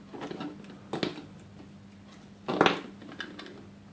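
Small hard plastic parts of a Playmobil toy bed clicking and knocking as they are pushed together: a handful of light clicks, the loudest about three seconds in.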